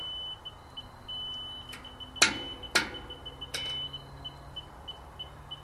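Laser level receiver on a grade rod beeping: short high beeps come at changing speed and at times join into an unbroken tone, the receiver signalling how close it sits to the rotary laser's beam. Two sharp knocks a little under two and a half seconds in, about half a second apart.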